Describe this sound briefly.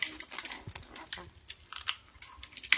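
Yellow-headed Amazon parrot biting and crunching a María biscuit held in its foot: irregular crisp cracks and crumbles from its beak. A few short soft sounds from the bird come in between the bites.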